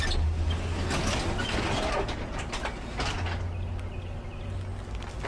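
Overhead sectional garage door rolling up, its panels and rollers rattling and clunking in a string of knocks over the first three seconds or so, then quietening, over a steady low hum.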